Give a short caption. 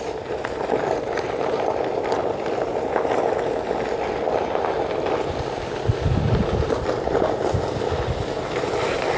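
Riding an electric Onewheel board: a steady rolling rumble from the board, with wind gusting on the microphone and a few sharp knocks from bumps.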